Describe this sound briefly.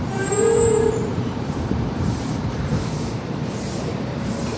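700 Series Shinkansen train running into the platform and braking to a stop: a steady rushing noise that grows louder as it nears.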